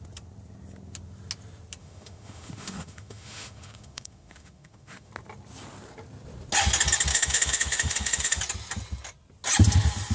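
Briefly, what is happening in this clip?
Honda TRX250 ATV engine being started.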